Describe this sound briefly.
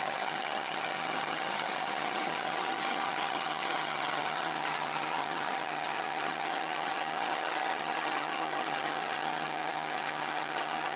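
Breddo Likwifier 60 HP high-shear blender running: a steady mechanical drone with a whine from the motor and the spinning blade assembly at the bottom of the stainless tank.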